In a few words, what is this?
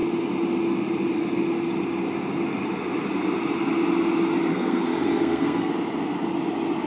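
truck engine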